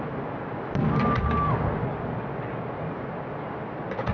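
Aerial fireworks bursting: two sharp bangs about half a second in, then a few smaller crackling pops leading into another bang near the end, over a steady background of noise.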